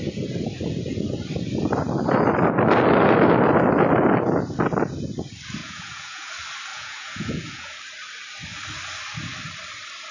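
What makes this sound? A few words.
sea waves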